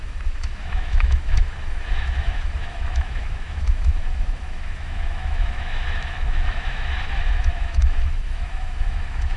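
Mountain bike being ridden along dirt singletrack. Wind buffets the camera microphone in an uneven rumble, and the bike over rough ground adds scattered clicks and rattles, with a faint steady whir underneath.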